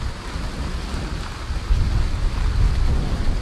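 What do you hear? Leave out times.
Cats chewing raw fish close to the microphone: wet crunching and crackling noise with scattered clicks and a low rumble underneath.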